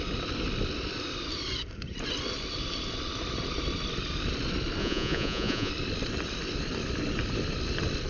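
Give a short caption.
Homemade electric bike's motor whining, the pitch rising and falling with speed and cutting out briefly several times. Under it, a heavy rush of wind on the microphone and the tyres rolling over a dirt track.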